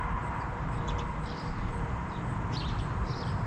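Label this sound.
bird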